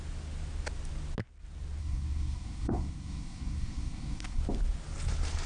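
Steady low mains hum from a large step-down transformer, taken from an old UPS and running warm on a long heat test, with a few knocks and clicks from the camera being moved. The sound drops out briefly about a second in.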